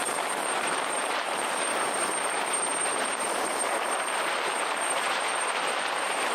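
Airbus A320-family jet airliner's engines at takeoff power through the takeoff roll and lift-off: a steady, even jet noise that holds at one level throughout.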